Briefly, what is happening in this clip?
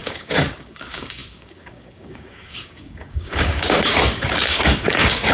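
Hands kneading and squeezing a large lump of thick slime.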